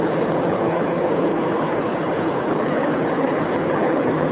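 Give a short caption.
A distant excavator's diesel engine running steadily, heard as a constant rumble with a hiss over it and no changes in pace.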